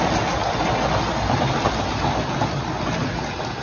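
A Wrenn model steam locomotive running on Tri-ang Super 4 track while hauling Pullman coaches: a steady rumble of the motor and the wheels on the rails, growing slightly fainter towards the end as the train moves away.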